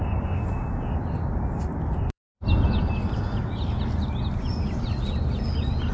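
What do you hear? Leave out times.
Many small birds chirping and singing over a steady low background rumble.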